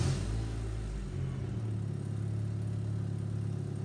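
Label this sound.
car engine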